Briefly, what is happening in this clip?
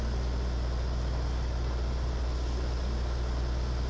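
A vehicle engine idling: a steady low hum that holds unchanged throughout.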